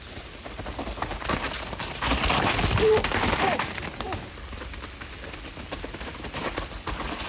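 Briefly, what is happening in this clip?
Downhill mountain bikes passing close on a wet, muddy forest trail, their tyres skidding and tearing through mud and leaves.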